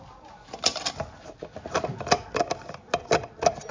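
A quick irregular run of sharp clicks and taps, about five a second, starting about a second in, as the steel-and-plastic lid of a Stanley wide-mouth vacuum food jar is gripped and unscrewed.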